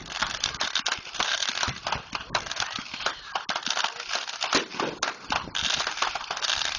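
Fireworks display: a dense, continuous run of pops and crackles from bursting aerial shells and crackling stars, with one louder bang about four seconds in.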